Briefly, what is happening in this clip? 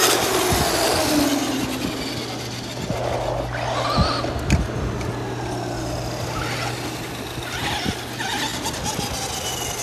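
Two Traxxas 2WD RC trucks, a Stampede and a Rustler, racing: the whine of their electric motors rises as they accelerate, with tyre noise on asphalt.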